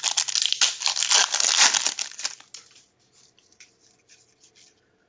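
Foil wrapper of an Upper Deck SP Authentic hockey card pack crinkling and tearing as it is ripped open by hand, a dense crackle lasting about three seconds.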